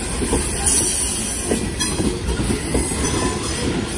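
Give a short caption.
Open-top ballast hopper cars of a freight train rolling past: a steady rumble and clatter of steel wheels on rail.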